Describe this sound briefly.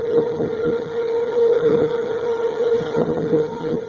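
Outdoor civil-defence warning siren holding one steady tone, sounding the tornado warning. Short, irregular low thumps come and go over it.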